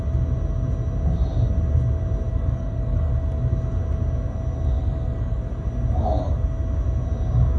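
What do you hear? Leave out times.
Bombardier Traxx BR186 electric locomotive moving slowly while shunting, heard from inside the cab: a steady low rumble of the running gear on the rails with a constant whine over it, and a few sharp clicks.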